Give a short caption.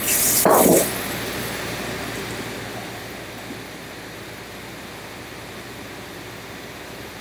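Mostly near silence: faint room tone.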